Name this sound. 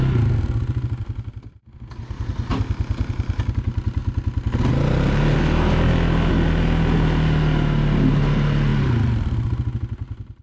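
ATV engine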